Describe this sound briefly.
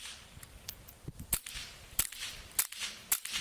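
Walther P22 .22 pistol fired through an oil-filter suppressor.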